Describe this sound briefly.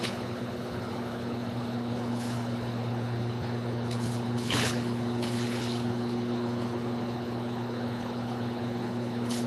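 Steady low mechanical hum of kitchen equipment, with four short sharp metal clinks spread through it, from a steel ladle knocking against a large cooking pot.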